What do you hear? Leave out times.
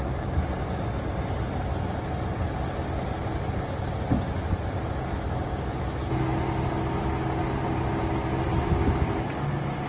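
Scania crane truck's diesel engine running steadily while it powers the Fassi knuckle-boom crane during a lift.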